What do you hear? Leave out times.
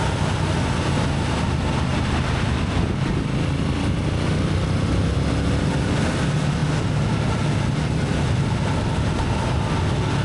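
Triumph Speed Twin 1200's parallel-twin engine running under way, its pitch rising and falling several times as the bike accelerates and slows, with a steady rush of wind noise.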